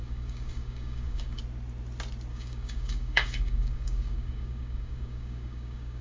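Steady low electrical hum, with a few soft clicks and scrapes as a hard plastic card case is handled in the hands.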